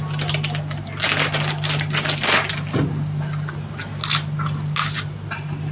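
A small clear plastic bag crinkling and crackling in the hand in short, sharp bursts as small parts are taken out of it, over a low steady hum.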